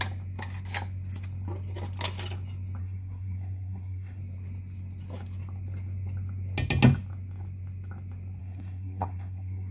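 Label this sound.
saucepan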